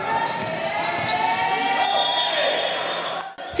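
Live game sound from an indoor basketball match: a basketball being dribbled on the court, with voices of players and spectators echoing through the hall.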